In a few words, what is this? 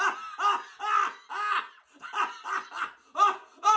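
laughter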